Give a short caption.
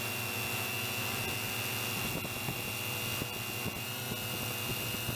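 Small quadcopter drone's electric motors and propellers whining steadily, heard from its onboard camera.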